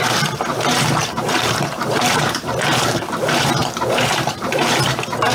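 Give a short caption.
Brastemp BWK15 top-load washing machine agitating.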